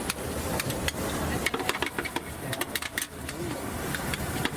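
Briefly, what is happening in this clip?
Street traffic noise.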